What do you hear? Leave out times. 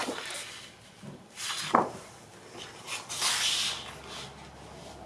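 Large sheets of 12x12 scrapbook paper being handled and slid against each other on a stack: four separate paper swishes and rustles.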